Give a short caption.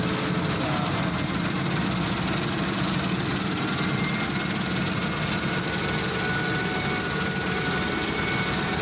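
New Holland combine harvester running steadily while harvesting rice, heard from inside the cab: a loud, even engine and machinery drone with faint high whines from the drives.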